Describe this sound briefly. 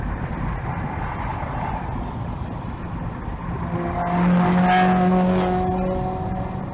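Car road noise and engine hum heard from inside the cabin through a dash cam's microphone, as the car drives along.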